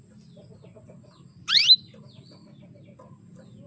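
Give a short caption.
Female domestic canary calling to a male: a few short chirps.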